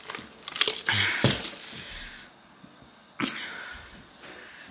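A few knocks and clicks in a room: a cluster about a second in, the loudest near a second and a half, and a single sharp click about three and a half seconds in.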